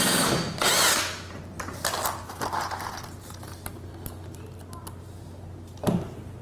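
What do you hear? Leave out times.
Cordless drill running at speed to pre-drill a hole into a plywood shelf edge.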